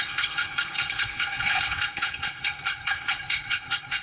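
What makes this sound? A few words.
crossing bell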